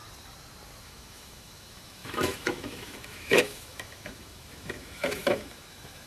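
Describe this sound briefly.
Bamboo gate rails knocking and clattering against the posts as they are slid out by hand, in several short clusters of sharp knocks, with light footsteps on dirt.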